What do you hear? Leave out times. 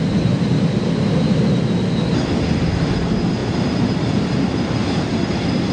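Loud, steady machinery noise of a copper anode casting line as molten copper pours into the anode moulds.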